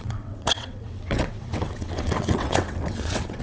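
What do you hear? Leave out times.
Clear plastic zip-lock bag crinkling and rustling as asthma inhalers and a plastic spacer are taken out of it, with a few sharp clicks.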